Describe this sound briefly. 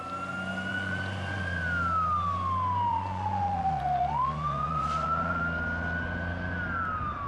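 Fire engine's siren wailing slowly up and down over its diesel engine as the truck passes and pulls away, fading out. After a short lull, an ambulance's siren wails faster.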